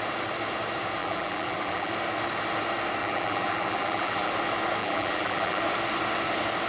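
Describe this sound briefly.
Claas Lexion 660 combine harvester at work cutting barley: engine and threshing machinery running loud and steady, with a constant whine over the drone.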